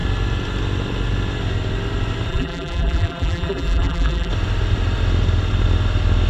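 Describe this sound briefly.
Kubota B2650 compact tractor's three-cylinder diesel engine running steadily, driving a front-mounted snowblower that is throwing snow.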